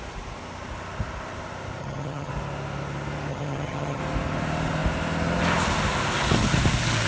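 Pickup truck approaching on a wet dirt road, its engine growing steadily louder. About five and a half seconds in, the hiss and splash of its tyres through puddles comes in.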